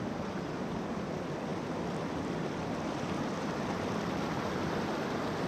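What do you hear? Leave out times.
Mountain stream rushing steadily over boulders.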